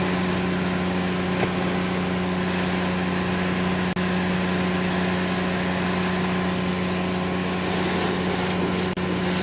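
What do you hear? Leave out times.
Engine-driven all-terrain vacuum system running at a steady speed while vacuuming up spilled oil.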